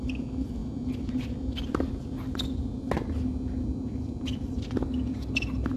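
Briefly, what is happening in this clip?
Tennis rally on a hard court.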